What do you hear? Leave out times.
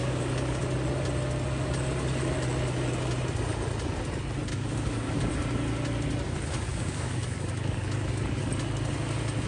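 ATV engines running at a steady, even speed while riding along a dirt track, with no change in pitch.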